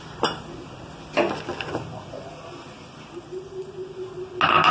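Kitchen bowls being handled on a counter: a few light knocks, then a louder clatter about four seconds in as a bowl of gram flour is set down.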